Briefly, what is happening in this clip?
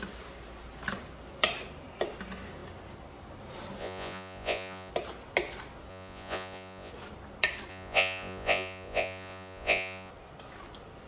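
Wooden spatula knocking and scraping against a metal wok while sausage and vegetables are stir-fried.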